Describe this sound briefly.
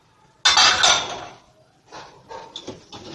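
Stainless steel tumblers and spoons clattering and clinking against the wire racks and cutlery tray of a Bosch dishwasher as it is loaded.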